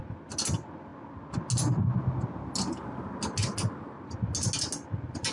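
Ratchet wrench clicking in short bursts about a second apart as the exhaust pipe's front flange nuts are tightened down.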